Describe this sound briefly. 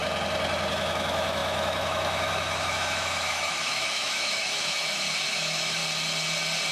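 Ford 7.3L Powerstroke V8 turbo diesel idling through a 5-inch exhaust.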